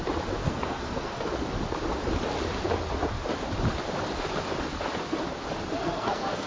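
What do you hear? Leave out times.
Horses wading through a shallow creek, their legs splashing and churning the water in a steady wash.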